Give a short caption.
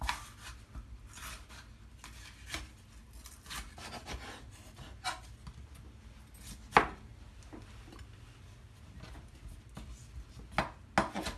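Chef's knife slicing a red bell pepper on a plastic cutting board, the blade knocking against the board with each cut.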